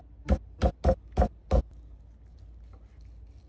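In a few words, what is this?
cutting board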